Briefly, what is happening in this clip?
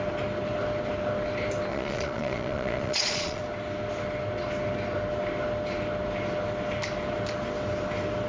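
Steady machine hum with a constant tone, broken by scattered light clicks and taps.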